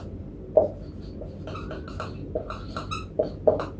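Marker pen writing on a whiteboard: a series of faint short strokes, the loudest about a second in and a run of them near the end.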